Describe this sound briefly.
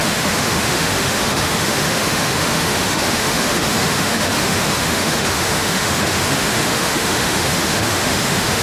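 Shifen Waterfall, a broad curtain of water, falling into its plunge pool: a steady, loud rush of falling water that does not change.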